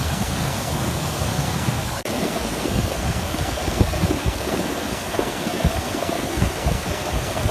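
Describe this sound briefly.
Fountain jets spraying and splashing into a pool: a steady rushing hiss of falling water.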